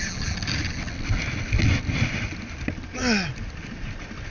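Low steady rumble on a small boat on the water, with two sharp knocks and a brief falling-pitched vocal cry about three seconds in.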